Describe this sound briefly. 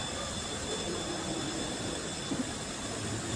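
Five-axis CNC machining center's spindle running as its tool mills a car engine cylinder block.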